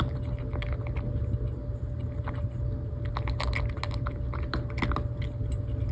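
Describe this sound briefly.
A tabby cat crunching dry kibble from a stainless steel bowl, chewing in quiet, irregular bursts of sharp crunches.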